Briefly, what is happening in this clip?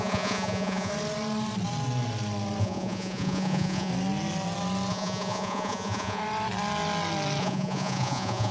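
Engines of several figure-8 race cars revving up and down at once, their pitches rising and falling and overlapping as the cars accelerate and slow.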